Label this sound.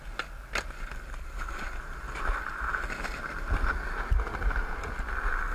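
skateboard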